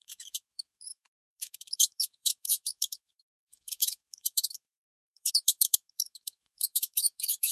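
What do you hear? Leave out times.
High-pitched mouse squeaks, the sound track of an on-screen cat game, in quick chattering runs with short silences between.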